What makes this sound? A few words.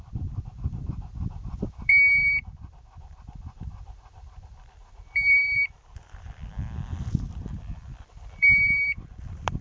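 beeper collar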